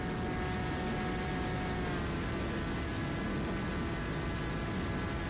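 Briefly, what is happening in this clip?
FPV plane's motor and propeller whining steadily in flight, heard from the onboard camera with wind rushing past.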